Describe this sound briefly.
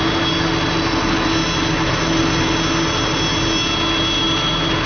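A vacuum cleaner and a power saw running steadily together as a round blank is cut out of wood on a circle-cutting jig.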